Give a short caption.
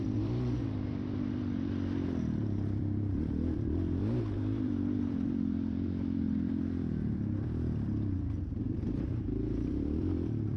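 Racing ATV's engine running hard and continuously, its pitch rising and falling again and again as the throttle is worked.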